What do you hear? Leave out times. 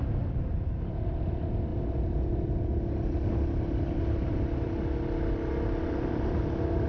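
2003 Yamaha XT225's air-cooled single-cylinder four-stroke engine running steadily while riding, its note rising and falling a little.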